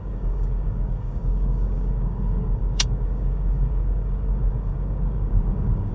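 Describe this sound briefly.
Cabin noise of a Škoda Karoq 2.0 TDI four-cylinder diesel SUV on the road, gently gaining speed from about 70 to 80 km/h: a steady low rumble of engine and tyres.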